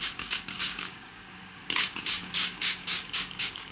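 A small water spray bottle (mister) spritzing water onto card. It gives short, quick hissy pumps: a few in a row, a pause of about a second, then a faster run of about eight.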